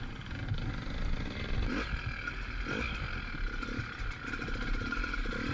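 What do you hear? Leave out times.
GasGas enduro motorcycle engine revving up and down as the bike is ridden off-road, with clattering knocks from the bike over rough ground.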